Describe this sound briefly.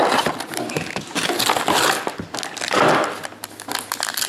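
Plastic shrink wrap crinkling and tearing as it is stripped off a trading-card box.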